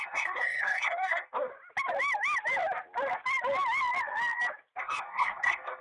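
Hunting hounds baying and yelping in a string of wavering, drawn-out cries that overlap one another, with a brief break about four and a half seconds in.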